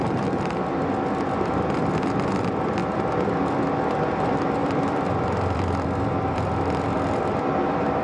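Flight-deck noise of an Airbus A320-214 with its CFM56-5B4 engines at takeoff thrust, a steady rush of engine and airflow noise with a constant hum, as the aircraft rotates and climbs out.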